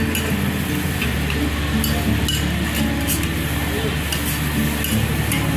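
Two metal spatulas scraping and tapping quickly and irregularly on a hot flat-top teppanyaki griddle as fried rice is tossed and stirred, the rice sizzling.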